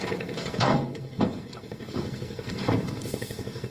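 Hollow wooden knocks and thumps from the boat's wooden engine-hatch boards being lifted and set down, the loudest about a second in and two lighter ones after, over a steady low hum.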